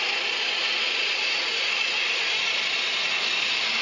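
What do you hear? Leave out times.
A metalworking machine running on stainless steel: a steady, gritty rasp that starts abruptly and holds even.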